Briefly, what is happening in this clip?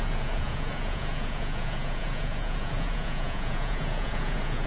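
A vehicle driving through a flooded road: a steady rush of water swishing against the tyres and body, with the engine running underneath.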